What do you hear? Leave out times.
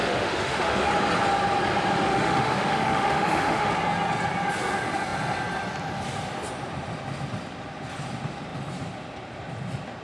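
Loaded CSX coal train rolling past: steel wheels on rail rumble and clatter.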